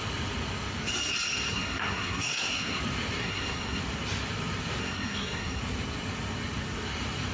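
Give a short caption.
Omega Foodtech meat bandsaw running steadily, its blade screeching briefly each time it cuts through lamb bone.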